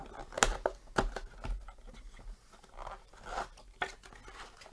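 Cardboard trading-card blaster box being torn open by hand: several sharp cracks of the cardboard tearing, with rustling and crinkling between them.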